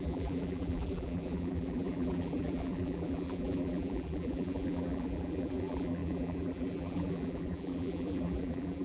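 Norfolk Southern mixed manifest freight train's cars rolling past close by: a steady, loud rumble of steel wheels on the rails.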